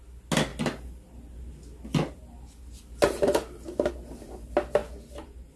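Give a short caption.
A scattered series of light knocks and clicks from kitchenware being handled: a plate and a plastic blender lid set down on a stone countertop.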